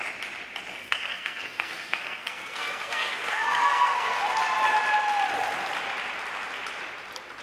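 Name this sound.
audience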